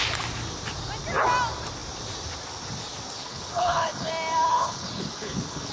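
A sharp, loud whip crack right at the start, typical of a helper agitating a dog in protection training. A second sharp sound follows about a second and a half later, and there are brief high-pitched calls near the middle.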